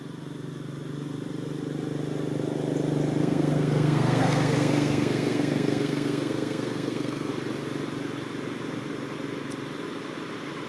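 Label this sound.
vehicle engine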